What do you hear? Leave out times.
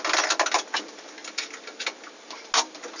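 Intermittent rustling and scraping as a polycarbonate canopy is handled and fitted onto a microlight's frame.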